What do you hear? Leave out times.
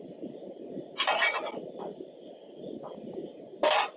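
Portable gas camp stove with a frying pan on it.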